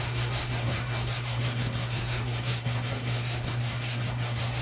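Sanding on the sheet-metal door jamb of a Chevrolet C10 pickup cab: steady abrasive scrubbing in a fast, even rhythm over a low steady hum.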